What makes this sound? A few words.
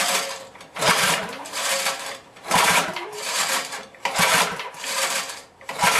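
pull starter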